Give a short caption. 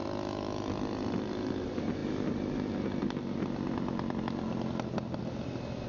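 Two sport motorcycles with open aftermarket full exhausts running together at road speed. The engine note rises and falls with the throttle, and there is steady wind noise.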